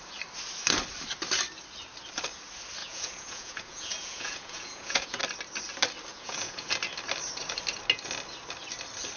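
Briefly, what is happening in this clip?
Handling noise from an old Optimus 415 paraffin blowtorch being stripped of the cord wrapped round it: irregular clicks, taps and rustles of metal parts and string being worked by hand and with side cutters.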